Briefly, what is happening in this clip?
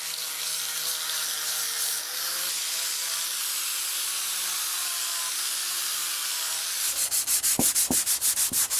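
A metal spatula spreads white filler over the painted tank of a vintage blow torch, making faint scattered scrapes and taps.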